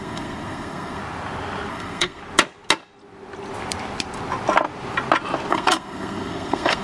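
Cut slices of rock being handled and set down on a tile saw's metal table: three sharp clacks about two to three seconds in, then lighter scattered clicks.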